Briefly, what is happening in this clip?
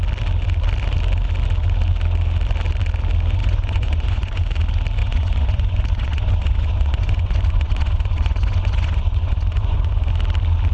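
Motorcycle engine running steadily at cruising speed on the open road, with a deep low rumble under a constant rush of wind and road noise.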